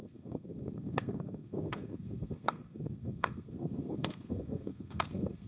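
Wooden baton knocking on a knife set in a stick of firewood, batoning it to split it: about six sharp knocks a little under a second apart, starting about a second in, over a steady low rustle.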